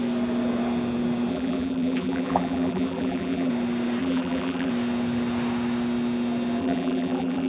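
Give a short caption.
Steady electrical hum: two constant low tones that do not change.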